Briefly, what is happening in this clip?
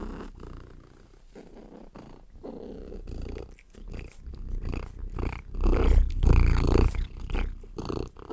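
Domestic cat purring, a continuous low pulsing purr that swells louder now and then.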